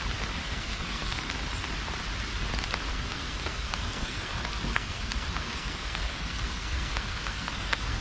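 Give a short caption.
Pouring rain falling steadily in a dense, even hiss, with scattered sharper drop ticks close by.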